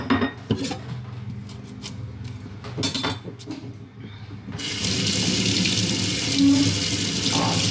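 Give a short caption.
A few sharp knocks and clatters of kitchen things being handled.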